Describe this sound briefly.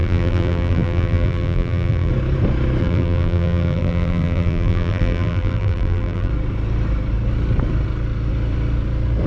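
Honda CRF300L's single-cylinder four-stroke engine running while riding, its pitch rising and falling gently with the throttle over a steady rush of wind and riding noise.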